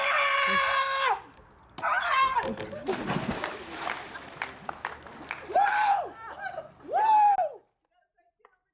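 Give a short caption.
A woman screaming in two long, high screams at the shock of ice-cold water.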